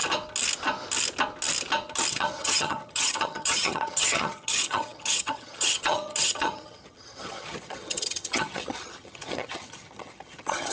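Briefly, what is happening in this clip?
Hand ratchet clicking rapidly and steadily as the four unit-bearing hub nuts on a Dana 60 front knuckle are run down tight.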